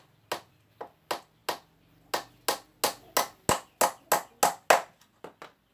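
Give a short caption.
Hammer striking the wooden top panel of a small 4-inch line array speaker box.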